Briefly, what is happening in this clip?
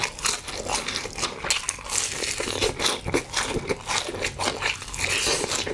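Close-miked biting, crunching and chewing of crispy fried honey chicken drumsticks: a dense, continuous run of crackly crunches.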